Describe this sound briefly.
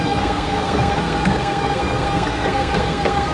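A few light metal clicks and taps as a PCIe card's bracket is seated and screwed into a PC case.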